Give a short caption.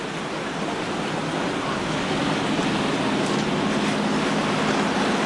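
Surf and breaking waves rushing steadily, with wind buffeting the microphone. A center-console boat's outboard motor runs faintly underneath as the boat crosses the chop.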